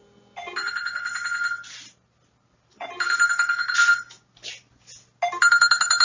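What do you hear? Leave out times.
Smartphone ringing with a trilling bell-style ringtone.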